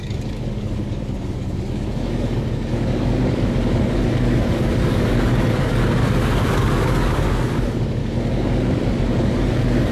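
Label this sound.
truck engine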